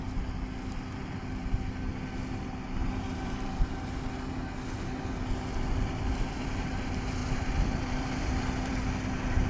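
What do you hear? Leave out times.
John Deere S790 combine harvester running steadily as it cuts oilseed rape.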